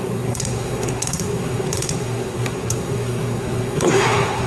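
Ratchet of a hand torque wrench clicking in short runs of a few quick clicks, about five runs a little over half a second apart, as a drain-screen plug is wound into the engine case. Near the end there is a brief scuffing noise.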